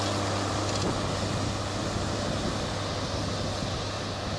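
HBM BG190TA-4 motor grader's diesel engine running steadily under load as the grader works its blade through turf and soil, with one short knock about half a second in. The sound fades a little as the machine moves away.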